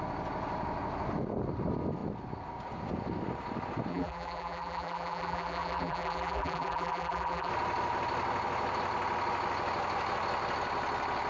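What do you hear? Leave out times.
Heavy diesel engine of a 2008 International 7600 plow truck running steadily.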